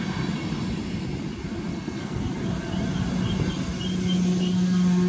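Belgian electric multiple-unit passenger train close by: a rumble with a steady electrical hum that grows louder toward the end.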